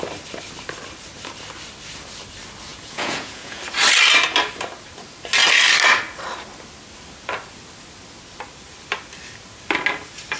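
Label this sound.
cloth rubbing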